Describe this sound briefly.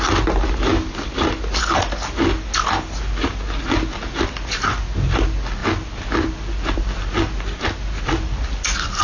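Coloured ice being bitten and chewed close to the microphone: sharp brittle crunches throughout.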